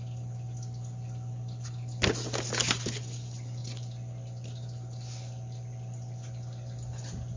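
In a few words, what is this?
paper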